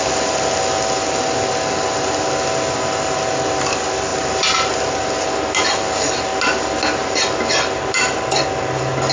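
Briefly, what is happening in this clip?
Diced carrot in a hot non-stick kadai.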